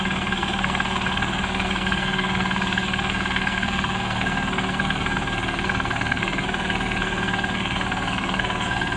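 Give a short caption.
Heavy-haul rig's diesel engine idling steadily, a constant drone with no change in speed.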